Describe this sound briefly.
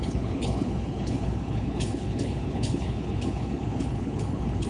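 KAI diesel-electric locomotive's engine running as it hauls passenger carriages slowly through the yard, a steady low rumble.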